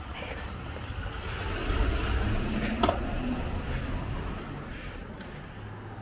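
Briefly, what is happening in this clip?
Diesel engine of a yellow school bus running as it passes close by.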